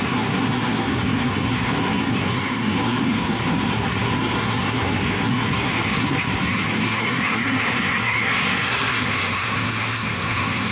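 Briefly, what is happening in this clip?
Electric soybean grinder's motor running steadily, grinding soaked soybeans fed with water into raw soy milk.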